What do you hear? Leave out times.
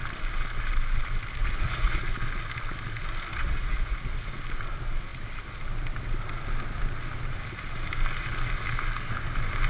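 Mountain bike riding down a gravel trail, picked up on a GoPro: a steady rush of tyre rumble and wind noise on the camera's microphone.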